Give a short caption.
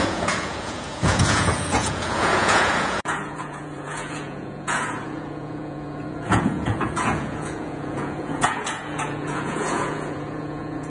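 Metal roof-tile roll forming machine running: a steady machine hum with intermittent clunks and knocks as the sheet is formed.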